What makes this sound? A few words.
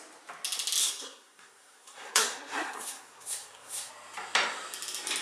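honey extractor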